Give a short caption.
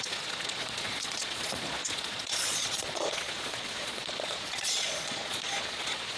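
Metal utensils stirring the thick chowder in an open camp pressure cooker, with a few sharp clinks against the pot, over a steady background hiss with scattered crackles.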